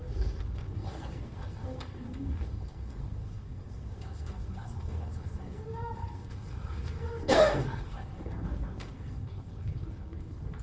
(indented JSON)
{
  "title": "Place de la Légion dHonneur, Saint-Denis, France - Médiatheque Centre Ville - Espace Travaille",
  "date": "2019-05-25 13:30:00",
  "description": "The working space, mostly filled with young students working and whispering very respectfully (recorded using the internal microphones of a Tascam DR40).",
  "latitude": "48.93",
  "longitude": "2.36",
  "altitude": "32",
  "timezone": "Europe/Paris"
}